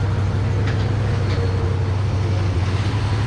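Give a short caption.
A vehicle on the move, with a steady low engine drone under road noise.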